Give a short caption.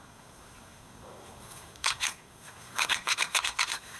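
Slide of a mud-caked Glock 19 pistol being racked and pushed by hand.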